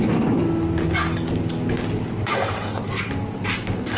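A metal spoon stirring a thick, wet chopped chicken-liver mixture in a metal pot, scraping and clinking against the pot's sides and bottom in uneven strokes as the just-added vin santo is worked in.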